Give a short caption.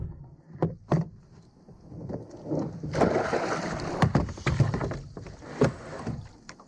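Knocks and thumps on a plastic fishing kayak as the kneeling angler shifts and works his fly rod.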